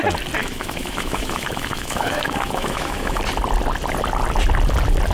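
Red-braised beef ribs bubbling in a pot of sauce, a steady sputtering boil with many small pops. A low rumble grows stronger about four seconds in.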